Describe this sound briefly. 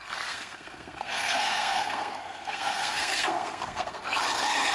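Brushless electric motor of a RedCat Mirage 1/8-scale 4x4 RC buggy whining up and down in pitch with the throttle, together with tyre noise, in several bursts of acceleration.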